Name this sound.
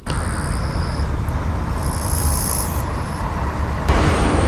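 outdoor ambience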